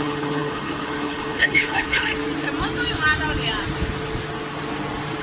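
Soap-making machinery running with a steady low hum, with people talking briefly in the middle.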